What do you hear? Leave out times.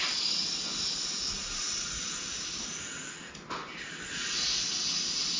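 Hydraulic engine crane hissing as its release valve lets the hoisted engine down.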